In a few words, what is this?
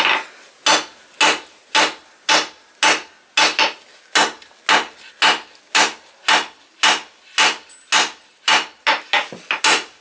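hammer on anvil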